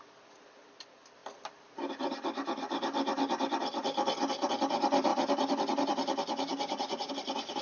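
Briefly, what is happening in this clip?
A knife blade stroked back and forth along an oil whetstone in a guided sharpening system, making a continuous scraping rasp.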